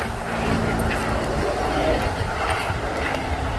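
Footsteps on a dirt trail over a steady low rumble, with a few faint steps about a second apart.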